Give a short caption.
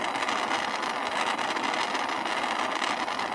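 Gas torch flame burning with a steady hiss, firing vitreous enamel on a copper piece from below as the enamel melts.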